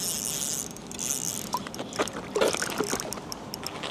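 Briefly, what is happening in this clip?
Spinning reel's drag slipping and the reel being cranked as a strong hooked fish pulls line.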